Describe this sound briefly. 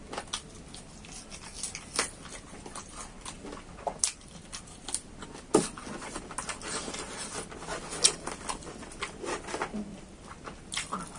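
Close-miked eating: chewing and wet lip-smacking mouth clicks, with fingers picking rice and chicken from a styrofoam food box. The clicks come at an uneven pace, a few of them sharper and louder than the rest.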